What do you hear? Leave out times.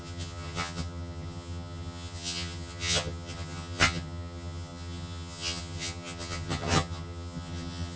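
Tarot cards being handled on a cloth-covered table: cards laid down, slid off one another and stacked, giving irregular short swishes and soft slaps of card stock.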